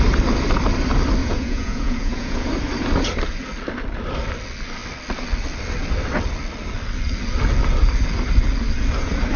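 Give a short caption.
Mountain bike riding fast down a dirt jump trail: wind rushing over the action camera's microphone and tyres rolling on dirt, with scattered knocks and rattles from the bike over the jumps.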